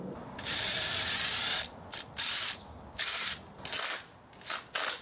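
Hand ratchet clicking while backing bolts out of the rear crankshaft seal cover on a Mercedes M117 V8 block. A run of fast ratcheting lasts about a second, then comes a string of short ratchet strokes about half a second apart.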